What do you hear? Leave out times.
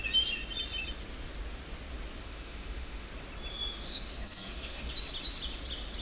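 Wild songbirds singing in a nature field recording.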